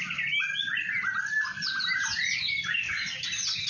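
White-rumped shamas (murai batu) singing in their cages, with several birds' varied whistled phrases overlapping. A fast run of repeated short notes stands out between about one and two and a half seconds in.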